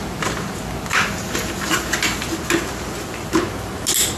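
Plastic clicks and light knocks from a Trimble XR10 hard hat with HoloLens 2 as it is handled and pulled onto the head: a handful of sharp, irregular clicks, the loudest two near the end.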